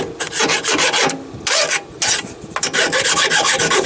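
Hand file rasping quickly back and forth on the steel shaft of a fifth wheel landing-jack gearbox, in several runs of strokes with short pauses between them. It is taking off a raised burr that stops the gearbox from sliding off.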